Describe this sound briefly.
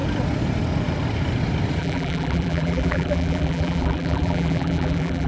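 Several antique farm tractor engines running steadily together, a dense low rumble with no change in level, with people's voices faintly mixed in.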